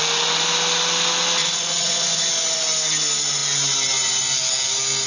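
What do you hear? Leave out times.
Angle grinder cutting into a steel lift-cylinder ball-end link.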